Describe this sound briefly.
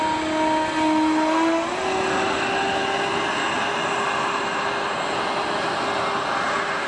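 Homemade RC jet boat's twin electric ducted fans running with a steady whine over rushing air.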